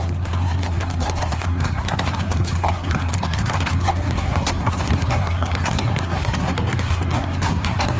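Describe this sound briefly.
Several horses walking in a group, their hooves clip-clopping on a paved road in an uneven stream of clicks, over a steady low hum.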